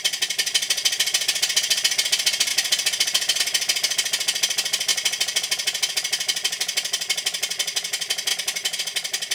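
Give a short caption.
Stuart Models 5A single-cylinder model steam engine running on compressed air while being run in: a steady stream of rapid, even exhaust beats with a hiss.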